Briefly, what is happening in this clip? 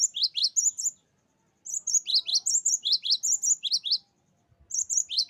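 Great tit singing: phrase after phrase of rapid, high, down-slurred notes repeated in quick series.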